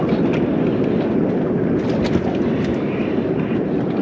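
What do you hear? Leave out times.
Steady low rumble of the boat's outboard motor running at idle, with a few faint light ticks as a fishing reel is cranked against a heavy fish.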